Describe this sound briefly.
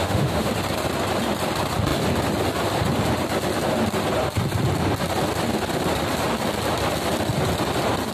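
A long string of firecrackers going off in a rapid, unbroken run of sharp cracks, loud throughout.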